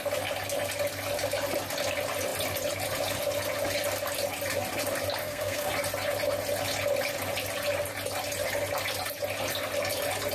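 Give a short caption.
Wet squelching of hands kneading raw chicken pieces through a yogurt marinade in a steel bowl, over a steady background hiss.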